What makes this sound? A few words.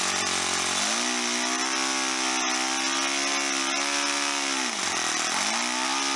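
model engine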